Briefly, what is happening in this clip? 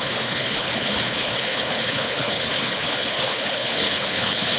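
Vacuum cleaner running steadily with a constant high whine, its suction driving a Lego vacuum engine at a very low idle.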